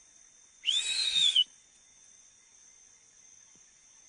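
One loud, breathy human whistle about a second in, lasting under a second, on a high note that rises slightly and then falls away: a hunter whistling to urge on his hunting dogs. A faint steady high insect trill runs underneath.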